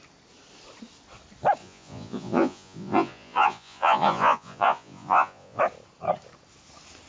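Saint Bernard puppies play-fighting, with about ten short barks and growls coming in quick succession from about one and a half seconds in.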